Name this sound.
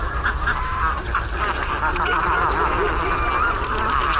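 goose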